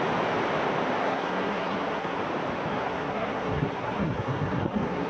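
Steady roar of a fast-flowing mountain stream, with some wind buffeting the microphone.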